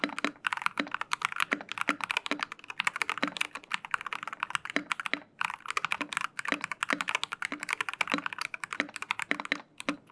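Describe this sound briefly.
Steady fast touch-typing on a Dark Project KD83a mechanical keyboard: factory-lubed Dark Project g3ms Sapphire linear switches in a steel plate with silicone dampening, under CSA PBT double-shot keycaps, giving a continuous stream of key strikes with a few brief pauses.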